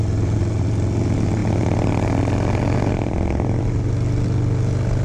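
Harley-Davidson Low Rider S's air-cooled V-twin running steadily at cruising speed through an aftermarket exhaust, heard from the rider's seat with wind rushing over the mic, the wind swelling about halfway through.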